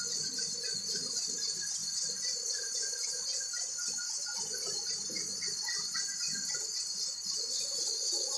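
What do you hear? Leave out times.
Large wheel bandsaw running steadily while wood planks are fed through it, giving a constant high hiss.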